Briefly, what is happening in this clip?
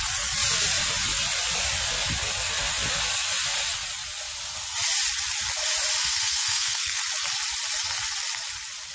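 Coconut rhinoceros beetle larvae and sliced garlic sizzling steadily in hot oil in a cast-iron skillet, stirred now and then with a wooden spatula.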